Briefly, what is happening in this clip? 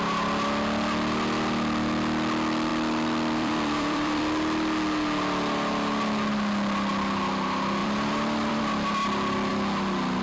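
Dodge Challenger engine held at high revs, very loud, during a burnout, the rear tyres spinning on the asphalt.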